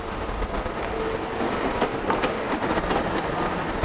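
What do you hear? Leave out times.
Hitachi hydraulic excavator working under load: a steady diesel rumble with a hydraulic whine over it as the bucket digs through soil.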